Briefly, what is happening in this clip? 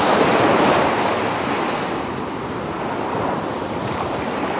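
Sea waves washing onto a sandy beach, with wind.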